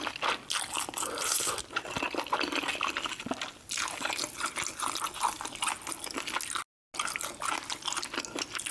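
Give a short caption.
Close-miked eating sounds: wet chewing and biting of a saucy seafood boil, with irregular crackles, clicks and squelches.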